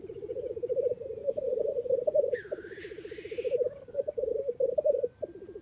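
Male black grouse lekking: a continuous bubbling, cooing 'rookoo' chorus from several birds, with one loud hissing 'sneeze' call about two seconds in.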